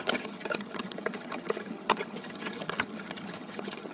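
Scissors cutting through a sheet of cork board: faint, irregular crisp snips and clicks, several a second.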